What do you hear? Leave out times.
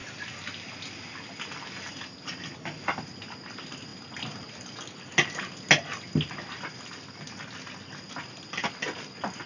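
Spoons and forks clinking and scraping against plates and bowls during a meal: scattered sharp clicks over a quiet background.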